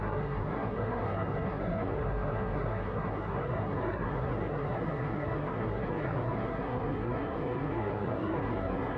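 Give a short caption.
Ursus tractor's diesel engine running steadily under load while ploughing, heard from inside the cab.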